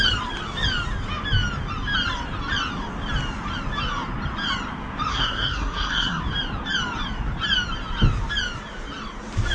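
Many birds calling at once in a rapid, continuous stream of short falling notes, several a second. A low rumble underneath, with one thump about eight seconds in.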